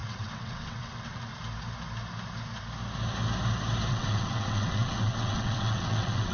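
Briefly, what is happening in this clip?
Laverda M304 combine harvester running steadily with its engine and threshing machinery working while it cuts wheat.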